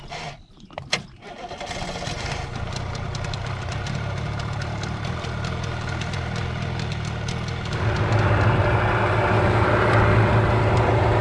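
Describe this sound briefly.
Yamaha 25 hp outboard motor starting after a few knocks.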